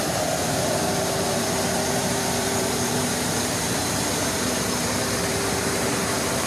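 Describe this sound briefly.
Diesel engine of an Adriatic TD 9006 A tractor running steadily at idle while its hydraulics tip a trailer of wheat for unloading.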